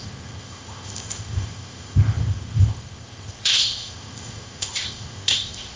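Table knife handling spread from a glass jar and working it onto bread on a wooden cutting board: a few dull knocks, then one sharp click about three and a half seconds in, the loudest sound, and a few lighter clicks after it.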